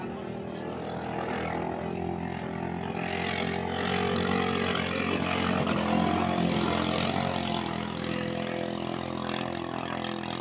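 Small engine of a ketinting racing boat running flat out as the boat speeds across the water. It gets louder over the first half and stays loud.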